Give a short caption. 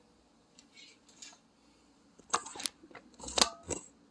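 Crimping pliers squeezing the bare metal barrel of a ring terminal onto a stranded wire.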